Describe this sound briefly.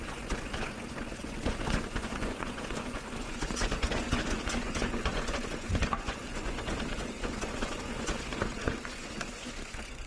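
Mountain bike riding over a rough, rocky trail: a steady rumble of tyres and wind on the microphone, with frequent clatter and knocks from the bike.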